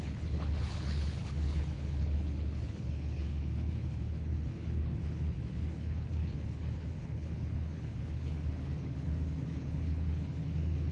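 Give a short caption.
Steady low drone of many motorboat engines cruising past on the lake, with waves on the water.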